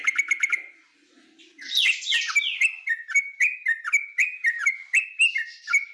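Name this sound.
bulbul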